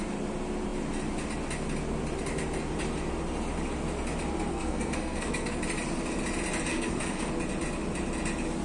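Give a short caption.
Inside a Mercedes-Benz O405GN2 articulated city bus on the move: its diesel engine drones steadily, the pitch shifting a little now and then, while the cabin fittings rattle and click.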